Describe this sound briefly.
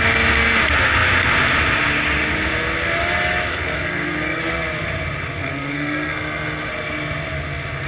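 Snowmobile engine speeding up and easing off several times as the machine rides along a trail, over a steady rushing hiss.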